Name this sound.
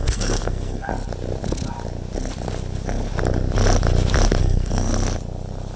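cat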